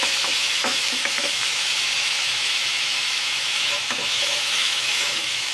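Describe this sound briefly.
Minced chicken and chopped garlic sizzling steadily in hot oil in a non-stick frying pan while being stir-fried with a wooden spatula.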